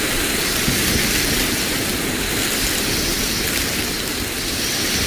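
Steady, rain-like hiss of falling water.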